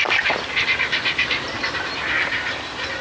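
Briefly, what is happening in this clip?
Wetland birds calling on and off, a mix of short harsh calls. A few sharp clicks stand out.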